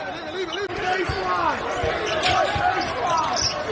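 Basketball dribbled on a hardwood arena court, several bounces, under arena voices.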